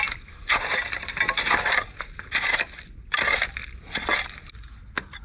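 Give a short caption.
Metal digging tools striking, chipping and prying at shore rocks, breaking them open to reach rock worms burrowed inside: irregular sharp clinks and knocks, often several in quick succession, with stone scraping and clattering in between.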